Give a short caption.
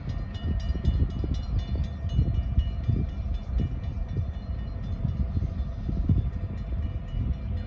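Diesel-electric locomotives moving at low speed, their engines running with a low rumble.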